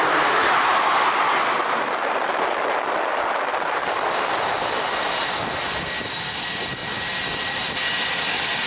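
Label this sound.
jet engine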